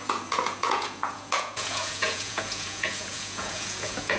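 A wooden spatula knocks quickly several times as chopped onion and garlic are scraped into a wok. About two seconds in, a steady sizzle of the onion frying in hot oil starts, with a few scrapes and knocks as the spatula stirs.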